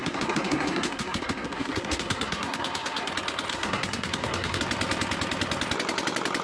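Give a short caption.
Small 12 V motor of a homemade model tractor running, driving its roller chains and a shaking sieve tray that clatters in a fast, steady rattle as it sifts pebbles out of rice.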